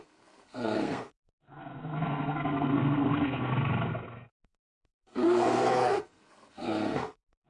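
Bear growls and roars in separate bouts: two short roars, then a longer, lower growl lasting about three seconds, then the same pair of short roars again near the end.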